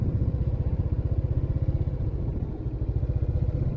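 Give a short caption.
Motorbike engine running steadily under a low wind and road rumble, heard from a moving bike.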